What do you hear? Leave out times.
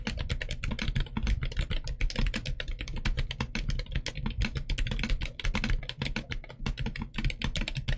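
Fast, continuous typing on a stock Royal Kludge RK N80 low-profile mechanical keyboard with LoPro Jerzi Brown switches and low-profile ABS keycaps.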